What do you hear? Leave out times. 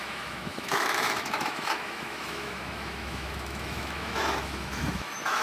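Caterpillar 320CL long-arm excavator's diesel engine running as the machine digs.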